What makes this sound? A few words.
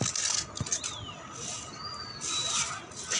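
bean pods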